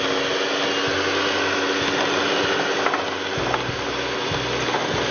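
Handheld electric mixer switched on, its motor whining up to speed within a moment and then running steadily as the beaters cream butter and sugar in a glass bowl.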